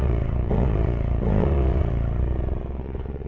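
Yamaha Aerox 155 scooter's single-cylinder engine revved through a 3Tech Ronin Hanzo aftermarket exhaust switched to its silent mode: three quick throttle blips, each rising and then falling away, before it settles back toward idle.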